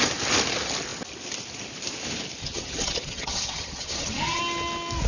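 A sheep gives a single bleat about a second long near the end, rising at its onset and then held, over a steady rustling background noise.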